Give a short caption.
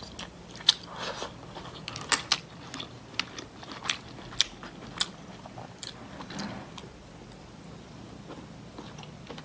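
Close-up eating of steamed razor clams: the meat sucked off the shells and chewed.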